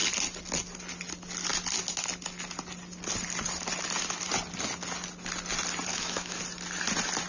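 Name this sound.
plastic wrap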